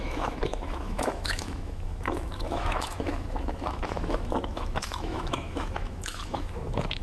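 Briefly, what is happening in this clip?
A person biting and chewing sauce-soaked food, with a dense, irregular run of wet smacks and sharp clicks from the mouth.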